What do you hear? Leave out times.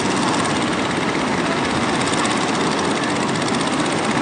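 A fishing boat's engine running steadily with a rapid knocking pulse, over the wash of breaking surf.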